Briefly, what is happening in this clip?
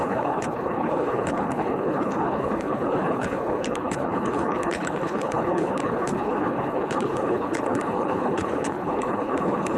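Road bicycle rolling at about 20 mph on asphalt: steady tyre and wind noise, with frequent small clicks and rattles.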